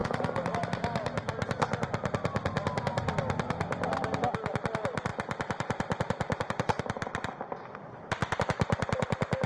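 Sustained rapid gunfire from a rifle that sounds fully automatic: a long unbroken string of shots at close to ten a second. It breaks off for a moment near the end, then another burst begins.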